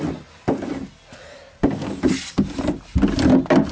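Foil-backed vibration-damping mat being pressed and rubbed flat by hand onto a car door's inner sheet-metal panel: irregular rubbing and crinkling scrapes, with a sharp knock about two seconds in.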